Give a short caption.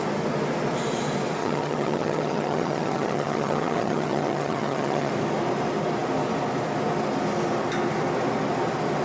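Workshop machinery running steadily, a continuous even drone with a steady hum, with a few faint ticks.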